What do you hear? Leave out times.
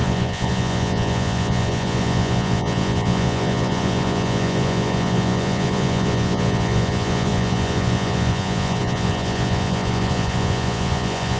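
Homemade propane-fired bucket furnace running at full blast: a steady roar of the burner flame and the forced-air blower through the furnace's black iron pipe, with the propane turned down.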